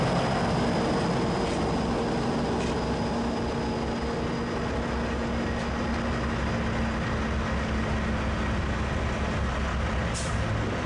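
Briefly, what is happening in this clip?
Heavy diesel engines of Kenworth semi-trucks running as they roll past at low speed.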